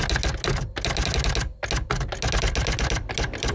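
Manual typewriter typing: three quick runs of sharp key strikes, separated by brief pauses.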